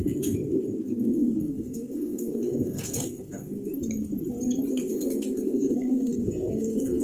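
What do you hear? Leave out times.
A flock of domestic fancy pigeons cooing continuously, many low coos overlapping into a steady chorus.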